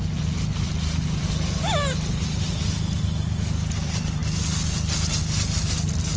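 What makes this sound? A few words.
plastic bag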